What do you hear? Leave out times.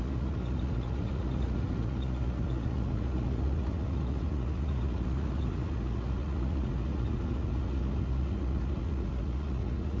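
Ford Cargo 712 light truck's diesel engine running steadily at highway cruise, a constant low drone with road noise.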